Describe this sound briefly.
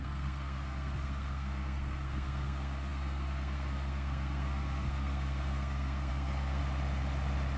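Fendt tractor's diesel engine running steadily while pulling a rotary hay rake through cut hay.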